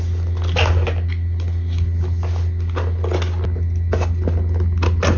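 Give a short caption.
Handling and opening a cardboard headphone box: rustling, tearing of the seal sticker and scattered small clicks and taps as the lid is pulled open, over a steady low hum.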